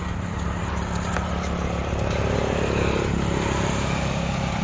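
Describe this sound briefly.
A motorcycle passing along the embankment road.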